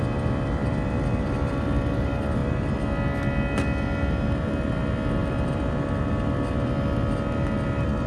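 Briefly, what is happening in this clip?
Airbus A319 jet engines heard from inside the cabin.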